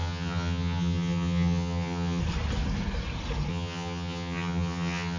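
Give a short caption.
Steady running water echoing inside a brick and stone storm-drain tunnel.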